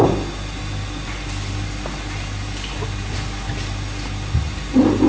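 A glass jar knocks twice on a kitchen countertop as it is set down, then a steady low hum, then a ceramic mug is picked up and shifted on the counter with a few knocks and a scrape near the end.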